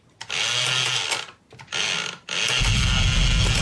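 Whack-a-crocodile toy's motor mechanism starting up: two short runs in the first half, then running steadily from about three seconds in, with plastic clicks from the crocodiles and mallet.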